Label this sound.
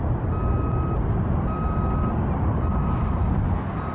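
backup alarm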